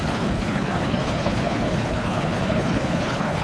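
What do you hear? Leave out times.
Wind rumbling on the microphone over the rushing of sea water and a fast boat's wake. The sound stays steady, with no clear engine note.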